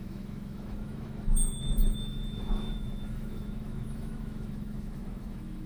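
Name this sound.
vehicle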